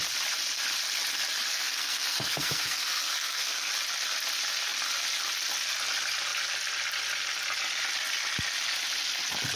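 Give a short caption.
Flour-coated chicken drumsticks frying in hot oil in a pan on the stovetop: a steady crackling sizzle, with a few brief knocks from utensils or the pan.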